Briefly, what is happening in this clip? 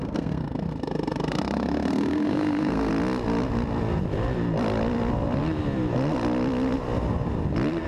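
Kawasaki KX450F's single-cylinder four-stroke engine being ridden hard, its pitch climbing again and again as the throttle is opened and falling back when it is shut.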